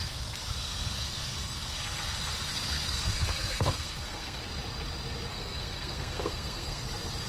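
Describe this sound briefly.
Water running steadily into a sewer cleanout pipe, filling the drain line for a leak test.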